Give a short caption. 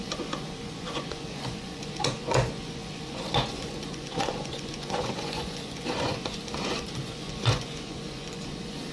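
Handheld crank can opener working on a steel milk tin: irregular sharp metallic clicks and knocks as it is clamped on and turned around the rim.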